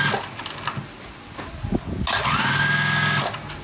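Juki Spur 98 semi-industrial straight-stitch sewing machine stitching through fabric. There is a brief burst at the start, then a run of about a second about halfway through. Each time its motor whine rises as it speeds up, and it stops sharply.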